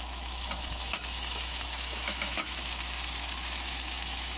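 Beef burger patties sizzling in a skillet on a portable gas burner, a steady frying hiss. A few sharp pops land about one second and two and a half seconds in.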